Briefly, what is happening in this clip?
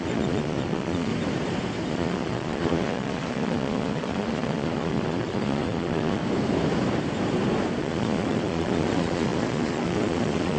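Wind buffeting the microphone over steady surf on a beach, with faint rapid high calls from a royal tern now and then.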